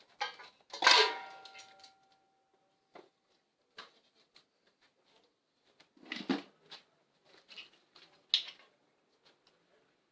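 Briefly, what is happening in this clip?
Hand tools on a spark plug: a ratchet wrench with a spark-plug socket and extension clinking and scraping against metal.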